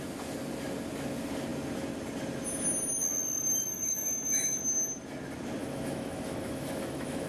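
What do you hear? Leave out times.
Diesel shunting locomotive working steadily ahead of the train, heard from an open carriage window: a continuous engine drone over rail and running noise.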